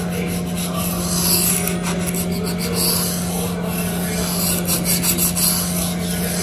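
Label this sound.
sharpening stone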